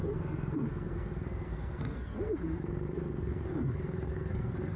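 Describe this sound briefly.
White lions growling low while mating, with short sharper snarls through it.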